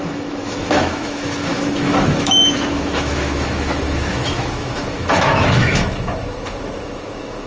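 Schindler 3300 MRL elevator car: a knock about a second in, then a short high beep from the car's button panel. The automatic sliding doors close with a low rumble and come shut with a loud bump about halfway through, followed by a click near the end.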